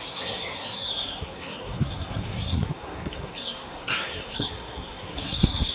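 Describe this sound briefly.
Garden songbirds chirping and singing.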